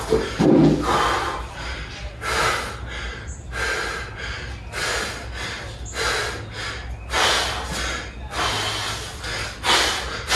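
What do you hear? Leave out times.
Hard, rapid breathing from a man mid-set of kipping chest-to-bar pull-ups, quick regular breaths in and out through the set.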